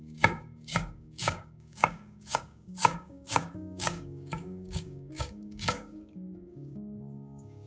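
A knife chopping food on a cutting board: about a dozen even strokes at roughly two a second, stopping about five and a half seconds in.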